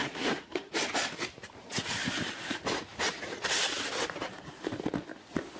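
Plastic track being slid and pushed onto the edge of an expanded-polystyrene hive panel: irregular scraping and rubbing with small clicks, louder about one and a half and three and a half seconds in.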